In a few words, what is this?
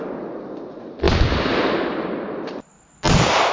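pistol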